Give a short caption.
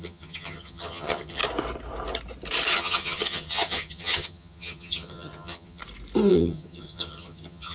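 Close-miked chewing and biting of a burrito, with many short wet mouth clicks.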